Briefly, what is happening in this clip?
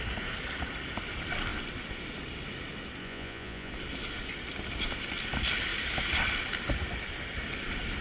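River current and distant surf washing steadily.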